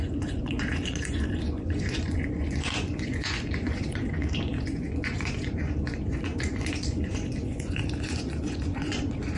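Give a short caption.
Cat chewing a raw duck foot, with irregular wet crunches and clicks as it bites through the small bones and cartilage. A few crunches stand out louder.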